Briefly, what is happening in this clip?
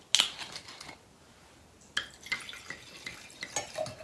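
Rosé wine being handled in a glass for tasting: a few quiet, sharp clinks of glass with small liquid sounds between them.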